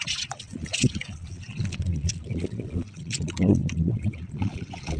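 Sea water lapping and splashing against the hull of a small outrigger boat, with irregular small splashes and trickles as a wet fishing handline is worked over the side, over a steady low rumble.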